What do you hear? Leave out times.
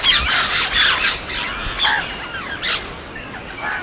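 Birds chirping.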